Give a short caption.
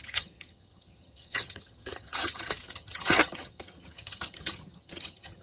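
Football trading-card pack wrapper being torn open and crinkled by hand.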